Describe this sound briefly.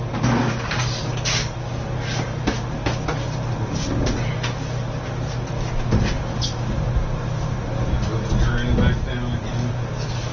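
Scattered knocks, bumps and short scrapes as a bathtub is pushed and settled down into a mortar bed, over a steady low hum.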